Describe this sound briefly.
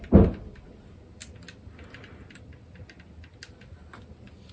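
Plastic clacks from a LEGO-built submachine gun's mechanism and its LEGO tripod mount being worked by hand: two sharp clacks.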